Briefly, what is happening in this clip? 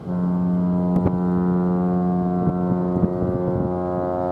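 Cruise ship's horn sounding three long, steady blasts.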